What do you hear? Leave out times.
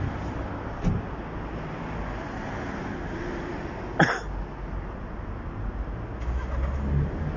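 Steady city street traffic noise.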